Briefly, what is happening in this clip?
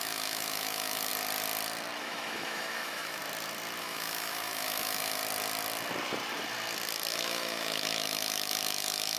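Two-stage gas snowblower engine running steadily while clearing a sidewalk, its pitch dipping and recovering several times.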